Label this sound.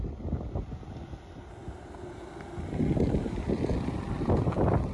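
wind noise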